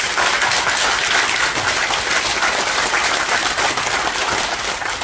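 A roomful of guests applauding. The clapping starts all at once and thins out near the end.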